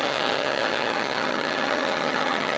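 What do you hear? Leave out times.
Heavy construction-site machinery running steadily, a continuous engine drone with a few held whining tones, muffled by a closed window.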